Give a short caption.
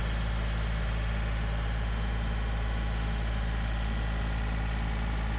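John Deere compact tractor's diesel engine running steadily close by while its loader and pallet forks carry a load.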